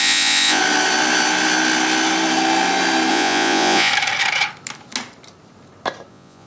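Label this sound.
food processor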